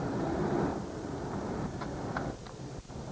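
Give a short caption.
Road noise inside a vehicle driving on a dirt road: a continuous rumble of engine and tyres that swells and eases with the road.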